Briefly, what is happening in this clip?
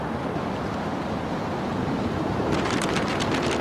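Wind and sea noise on a ship's deck.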